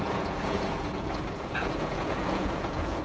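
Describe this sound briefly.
Steady rushing noise of a severe thunderstorm.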